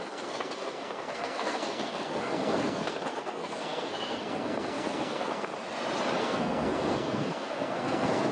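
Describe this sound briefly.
Train rolling past close by, its wheels clacking over the rail joints in a constant rattle.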